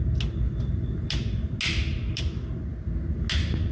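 Self-aligning clutch release bearing being rocked in the hand, its inner and outer races shifting against each other with about six sharp metallic clicks at irregular intervals, some with a faint ring. The free play is normal for this self-aligning design and not a sign of a bad bearing.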